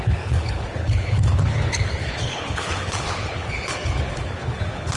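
Badminton rally: sharp, irregularly spaced racket strikes on the shuttlecock, with players' shoes briefly squeaking and feet thudding on the court.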